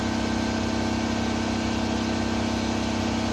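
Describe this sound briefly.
Steady hum of a running motor-driven machine, several fixed tones held evenly throughout with no change in speed.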